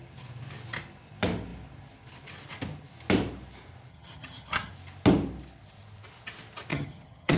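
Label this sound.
dough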